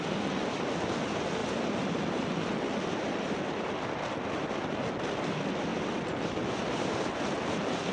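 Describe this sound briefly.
Steady rushing hiss of skis sliding over groomed snow on a downhill run, mixed with wind across the camera microphone.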